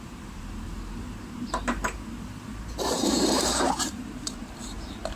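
Handling of a metal spoon and a 3D-printed plastic cup and lid: a few sharp clicks of the spoon, then about a second of rasping scraping, then light clicks near the end.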